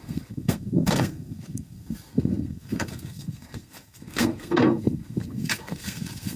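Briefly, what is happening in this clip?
Handling noise of a hand-made fibreglass sunroof panel being lifted off the roof and turned in the hand: irregular knocks, clicks and scraping.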